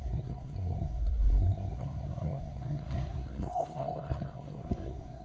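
Cabin noise of an Airbus A220-300 taxiing: a steady low hum from its Pratt & Whitney PW1500G turbofans at taxi power, broken by irregular dull thumps as the landing gear rolls over the taxiway.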